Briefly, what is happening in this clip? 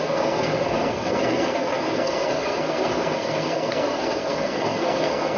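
Steady thunderstorm rain falling: an even hiss with faint scattered ticks of drops.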